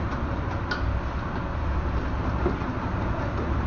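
Wire whisk beating cream in a stainless steel bowl: a rapid metallic clatter and swish, over a steady low rumble.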